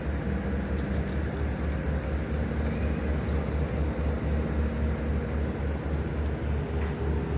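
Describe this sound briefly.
Tugboat's diesel engine running under load while pushing a fishing vessel out of its berth.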